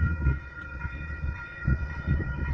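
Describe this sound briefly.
Freight locomotive air horn held in one long, steady chord of several notes at once, over an uneven low rumble.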